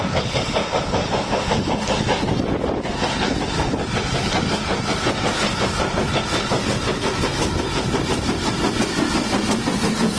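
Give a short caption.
GWR steam locomotive working a train, with rhythmic exhaust beats and hissing steam.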